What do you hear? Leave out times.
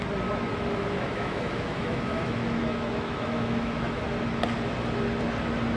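Steady hum and rush of a large indoor aquarium hall.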